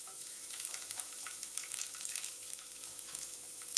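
Whole cumin seeds sizzling in hot oil in a kadai: a steady hiss with many small scattered pops, the sharpest just after the start and near the end.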